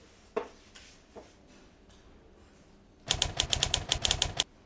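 A single knock about half a second in, then a fast run of about a dozen typewriter keystrokes lasting a little over a second.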